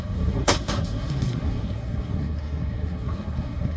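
Passenger train running along the track: a steady low rumble of the wheels and carriage, with one sharp clack about a second in.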